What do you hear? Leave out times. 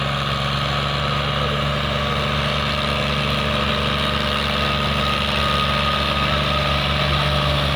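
John Deere 5105 tractor's diesel engine working steadily under load, pulling a disc harrow.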